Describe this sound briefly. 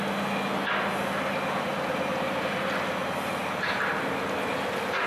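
Steady low hum of the passing tug-and-barge's engines, with people talking nearby and a few short knocks.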